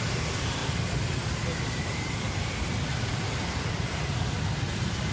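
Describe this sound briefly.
Motorcycle engines and street traffic running together in a steady low rumble.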